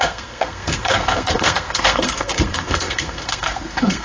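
Irregular sharp plastic clicks, several a second, from the airsoft AK-47's winding magazine being handled and wound by hand.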